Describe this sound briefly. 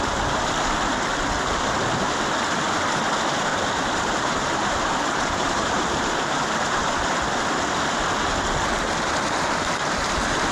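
Steady rush of running water.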